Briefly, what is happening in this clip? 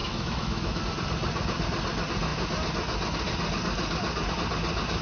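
Steam-engine-driven sawmill cutting a log.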